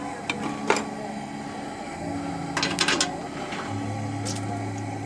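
Metal tongs clinking against a cast iron griddle on a Coleman camp stove as the griddle is gripped and shifted to spread its oil: a couple of sharp clicks, then a quick rattle of several clinks about two and a half seconds in, and a few more after.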